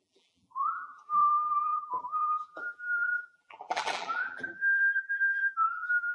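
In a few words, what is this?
whistling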